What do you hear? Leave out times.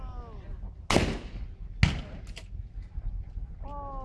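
Trap shooters calling for targets and firing shotguns.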